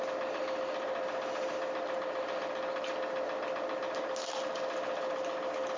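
Steady machine hum carrying one constant mid-pitched tone, with faint crunches of chewing a crisp grilled quesadilla near the middle.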